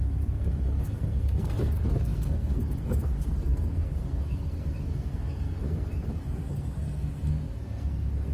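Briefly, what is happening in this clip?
Car running on the road, heard from inside the cabin as a steady low engine and tyre rumble.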